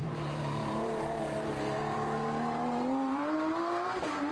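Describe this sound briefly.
Porsche 911 race car's flat-six engine pulling hard uphill, its pitch climbing.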